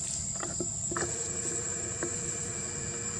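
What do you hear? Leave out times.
Steady high-pitched insect drone over a low background rumble.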